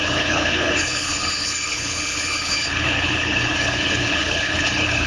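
Table saw with a 10-inch blade running steadily while a wooden board is crosscut on a miter gauge; a higher whine joins about half a second in and lasts about two seconds as the blade cuts through the wood.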